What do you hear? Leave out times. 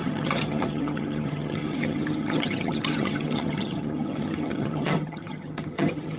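Wind and water noise around a small open boat.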